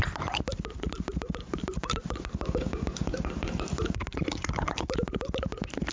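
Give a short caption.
Close-microphone ASMR mouth sounds.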